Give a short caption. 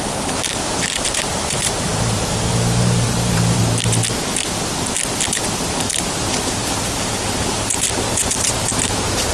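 A chipmunk gnawing a crunchy snack stick.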